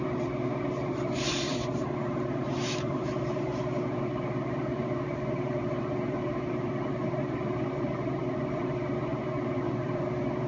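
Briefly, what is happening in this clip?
A steady mechanical hum with one constant tone running through it, level and unchanging.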